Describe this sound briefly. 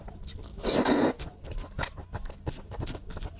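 Close-miked eating of thick saucy noodles: wet chewing and mouth clicks.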